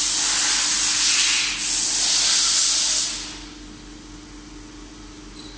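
A loud, steady hiss that breaks off for a moment about one and a half seconds in and stops about three seconds in. Under it, and then alone, is a steady machine hum with a constant low tone.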